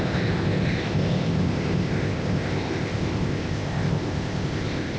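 Loud, steady engine drone holding a constant pitch, with a noisy haze over it.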